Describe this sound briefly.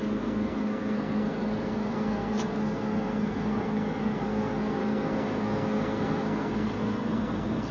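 John Deere 75D excavator's diesel engine idling steadily.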